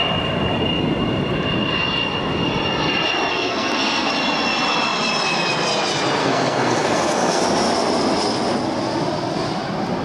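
Avro Vulcan XH558 flying low overhead, its four Rolls-Royce Olympus turbojet engines running with a loud rushing roar and a high whine. The whine drops in pitch about five and a half to six and a half seconds in as the bomber passes overhead and moves away.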